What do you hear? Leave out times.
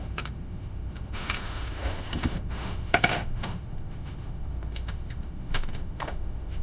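Screwdriver and hands working on a stripped-down Brother DCP-T710W inkjet printer's metal frame and plastic parts: scattered clicks and taps, with a few longer scraping stretches, over a low steady hum.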